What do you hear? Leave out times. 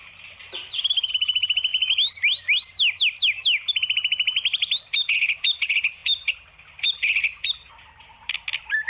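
White-rumped shama (murai batu) singing.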